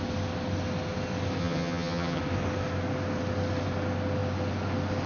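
Diesel engines of an articulated dump truck and a tracked excavator running steadily, with a thin steady whine on top.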